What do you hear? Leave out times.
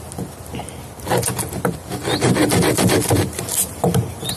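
The small saw blade of a Stanley multi-tool cutting a thin stick of wood in quick short strokes. It goes in three bouts with pauses between them, and a few knocks in the pauses as the stick is repositioned.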